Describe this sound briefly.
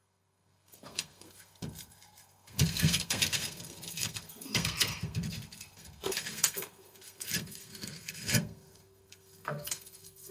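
Irregular metal clunks, knocks and scraping as the rear differential of a BMW E46 is worked loose and pulled from under the car.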